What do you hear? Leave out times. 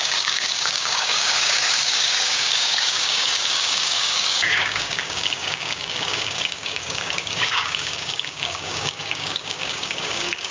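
Whole masala-coated sea bass shallow-frying in hot oil in a wide pan.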